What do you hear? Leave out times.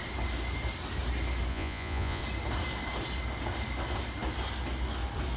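Empty intermodal container flat wagons of a slow freight train rolling past, their wheels squealing in high thin tones over a steady low rumble.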